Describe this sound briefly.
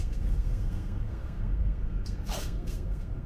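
A drill cutting out spot welds in a van's steel quarter panel, in several separate short cuts as the bit bites into the metal. The motor winds down in pitch after a couple of them. A steady low hum runs underneath.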